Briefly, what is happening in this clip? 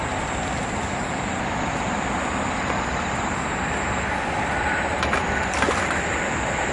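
Steady low rumble of distant traffic.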